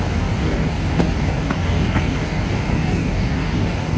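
Fire engine diesel engines running steadily at high idle beside the apparatus, a loud low hum. A sharp click comes about a second in, then two short high tones.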